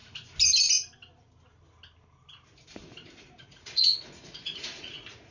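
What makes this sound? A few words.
parrots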